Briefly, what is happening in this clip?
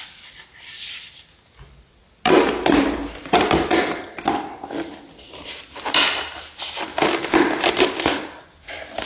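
Plastic clicks and knocks as the parts of a handheld vacuum cleaner are handled and fitted together.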